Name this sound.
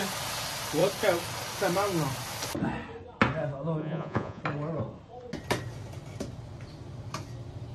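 frying food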